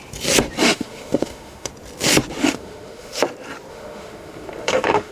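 Chef's knife slicing a red onion on a wooden cutting board: a string of irregular sharp knocks as the blade cuts through and strikes the board.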